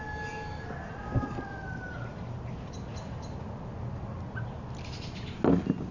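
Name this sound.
rooster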